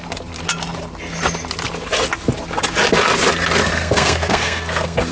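Footsteps and scrapes on rock and loose ground, a string of irregular knocks loudest about two and a half to four and a half seconds in, over a faint low steady hum.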